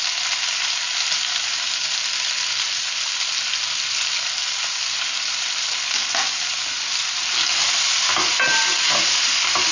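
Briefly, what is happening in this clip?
Spinach and vegetables sizzling steadily in a frying pan, with a wooden spatula scraping and knocking against the pan as they are stirred.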